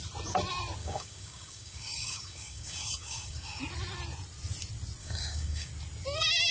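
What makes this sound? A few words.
animal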